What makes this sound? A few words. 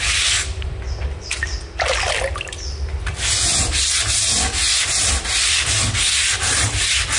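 scrub brush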